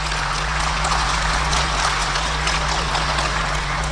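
Audience applauding, building up in the first second and then holding steady.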